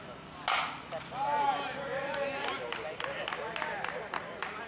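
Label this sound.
softball bat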